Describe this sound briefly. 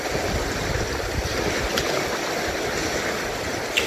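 Fast river water rushing steadily over stones, with wind buffeting the microphone. A few short sharp knocks stand out.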